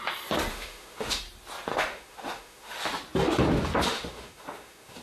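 Footsteps and a string of knocks and clunks, the loudest a heavy thud about three seconds in, as a car door is opened and shut.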